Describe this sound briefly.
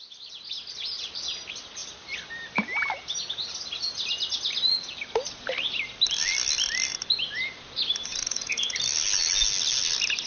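Outdoor ambience fading in from silence: many small birds chirping and singing throughout.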